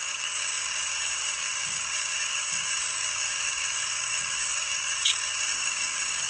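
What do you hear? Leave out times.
An XL Systems N scale sound decoder plays a GE diesel prime-mover sound through its tiny speaker: a steady, thin engine drone with no bass.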